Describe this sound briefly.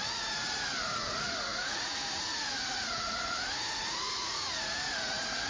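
FPV drone's brushless motors and propellers whining loud and close, as picked up by its onboard camera, the pitch rising and falling with the throttle as it manoeuvres.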